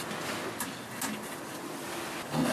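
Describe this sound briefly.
Light clicks and knocks of a Delrin roll nut and a metal tickler lever being fitted onto upright metal spindles on a wooden board.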